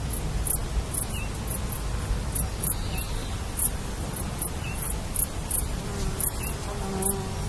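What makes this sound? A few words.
insect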